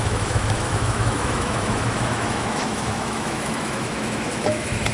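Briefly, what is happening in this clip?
Steady outdoor street noise from road traffic running alongside a pedestrian walkway, with a continuous low rumble and scattered small clicks and knocks.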